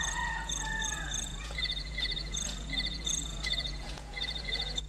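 Insects chirping, cricket-like, in short pulsed chirps about two or three times a second, over a steady low electrical hum. A faint drawn-out call sounds in the first second.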